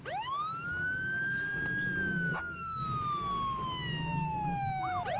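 Police car siren: a wail that rises sharply, then falls slowly over several seconds, switching near the end to a fast up-and-down yelp.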